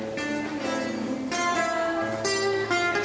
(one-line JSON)
{"title": "Levent metro station, a week of transit, monday morning - Levent metro station, a week of transit, thursday afternoon", "date": "2010-09-30 15:05:00", "description": "Isn diversity just repetition on different scales?", "latitude": "41.08", "longitude": "29.01", "altitude": "143", "timezone": "Europe/Istanbul"}